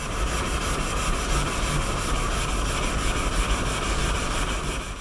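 Small trimming-plane blade being sharpened on a wet whetstone: a steady, faint scraping rub made of quick, even back-and-forth strokes, which cuts off suddenly near the end.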